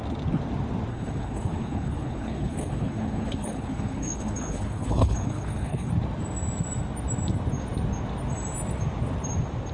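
Wind rushing over the microphone of a camera carried on a moving bicycle, a steady low rumble that rises and falls, mixed with tyre and road noise from riding along the pavement.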